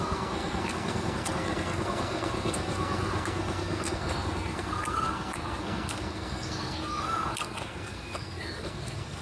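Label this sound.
vehicle engine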